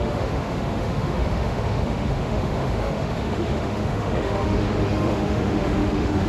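The American Falls at Niagara heard at close range: a loud, steady rushing roar of falling water. A faint low steady hum joins it about two-thirds of the way through.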